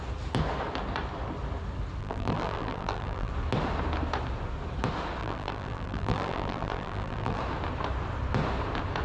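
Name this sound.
fireworks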